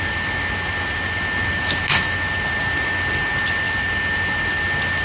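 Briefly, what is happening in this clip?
Plastic K'nex rods and connectors clicking as they are snapped together by hand.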